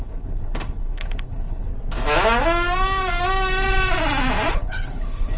Żabikowska, Luboń, poland - working on the doors
two men working on the door in the train.
2 x dpa 6060 mics.
województwo wielkopolskie, Polska, 29 June 2022